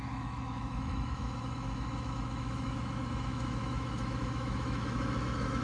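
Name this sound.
tractor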